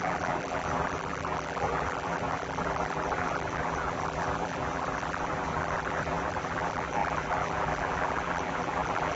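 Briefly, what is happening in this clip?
Outdoor night ambience: a cricket chirping faintly and evenly in a rapid high pulse over a steady broad rushing background noise.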